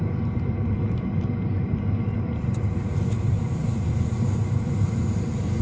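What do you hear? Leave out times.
Electric motor driving a potter's wheel, running with a steady, even hum while a clay cooking pot spins on it.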